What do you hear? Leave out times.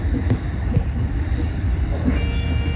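Steady low rumble of an electric commuter train running, heard from inside the train.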